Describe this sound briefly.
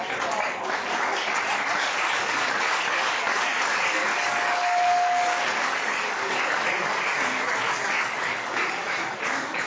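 An audience applauding steadily, a dense continuous clapping throughout.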